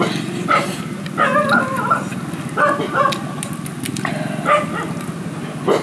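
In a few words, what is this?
animal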